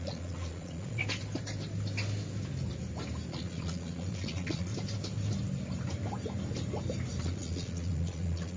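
Animal-pen ambience: a steady high insect trill over a low steady hum, with scattered short chirps and small clicks.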